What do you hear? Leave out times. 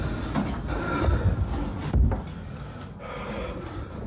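Footsteps and handheld phone-handling noise in a quiet small room.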